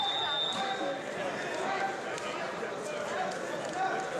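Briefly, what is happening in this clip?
Many voices chattering at once in a large gym hall, a steady crowd murmur with no single speaker standing out.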